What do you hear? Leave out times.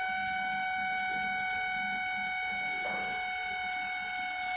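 LG convection microwave oven running with its cover off, giving a steady high-pitched whine. This is the fan motor noise that the repairer says means the motor must be changed.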